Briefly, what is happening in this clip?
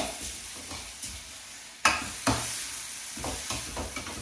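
Chicken pieces in a spiced onion and tomato sauce sizzling in a frying pan while being stirred, a spoon scraping and knocking against the pan again and again.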